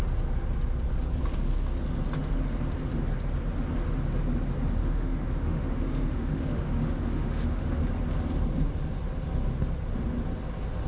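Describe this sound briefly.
Mitsubishi Fuso Aero Ace coach's diesel engine running as it pulls away and moves slowly through the street, heard from inside the passenger cabin: a steady low rumble with a faint steady whine over it.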